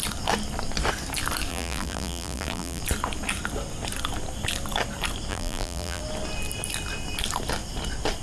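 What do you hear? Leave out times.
Close-miked eating sounds: someone chewing a mouthful of pav bhaji, with a run of short, sharp, wet mouth clicks and smacks.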